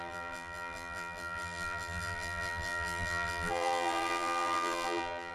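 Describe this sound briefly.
Union Pacific diesel freight locomotive approaching with its engines rumbling and sounding its air horn.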